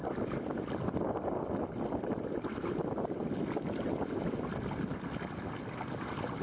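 Strong, gusty wind buffeting the microphone over choppy sea water lapping around a kayak.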